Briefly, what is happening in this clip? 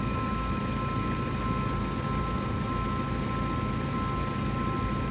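Stadler FLIRT electric multiple unit train passing on the rails.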